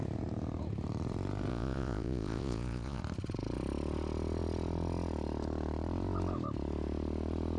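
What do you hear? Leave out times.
Small single-cylinder pit bike engine being ridden hard, revving up and down with the throttle.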